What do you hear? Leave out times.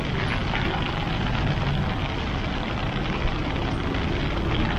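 Steady outdoor street noise, a continuous hiss and rumble typical of traffic.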